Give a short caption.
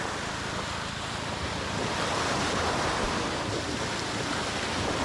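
Small surf breaking and washing up a beach, swelling and easing, with wind buffeting the microphone.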